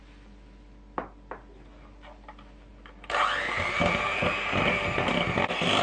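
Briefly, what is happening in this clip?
A couple of light clinks of a small glass cup against a glass bowl.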